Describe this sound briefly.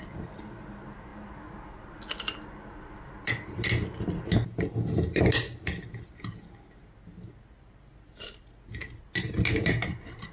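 Metal spoon scooping granola out of a glass clip-top jar into a ceramic bowl of yogurt: irregular clinks and scrapes of the spoon on glass and china, some sharp and loud, others soft.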